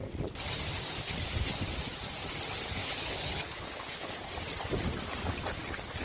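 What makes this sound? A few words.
rain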